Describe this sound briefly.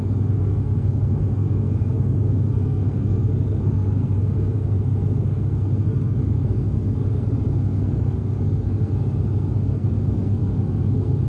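Turboprop airliner's engines and propellers heard inside the passenger cabin: a loud, steady low drone that does not change.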